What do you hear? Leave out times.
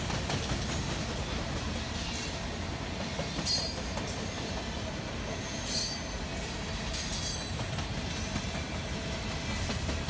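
Freight train's covered hopper cars rolling past close by: a steady rumble of steel wheels on the rails, with sharp clanks several times and thin high wheel squeals now and then.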